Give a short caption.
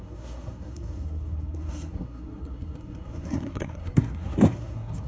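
A leather backpack being handled: fabric lining and leather rustling and scraping.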